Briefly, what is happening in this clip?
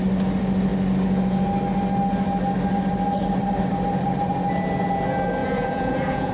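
SMRT C651 metro train running, heard from inside the car: a steady rumble with the whine of the traction motors.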